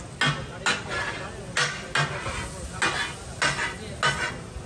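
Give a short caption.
Steel spatulas clacking on a large iron tawa in katakat-style chopping.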